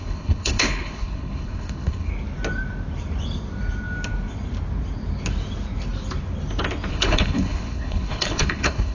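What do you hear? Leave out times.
Mechanical push-button combination lock on a door being worked.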